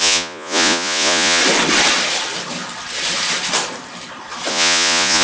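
Bubble wrap rustling and crinkling as a wrapped laptop is handled and its taped ends are pressed down, in irregular bursts with a louder spell near the end.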